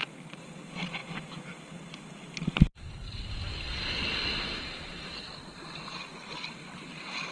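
Sea surf washing up, a hazy swell of water noise that rises and eases off. It comes after a few faint clicks and a sharp click with a brief dropout about two and a half seconds in, where the recording cuts.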